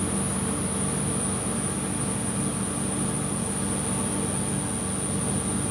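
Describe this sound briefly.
Four-flute carbide end mill slot-milling SUS304 stainless steel at 2,900 rpm under flood coolant.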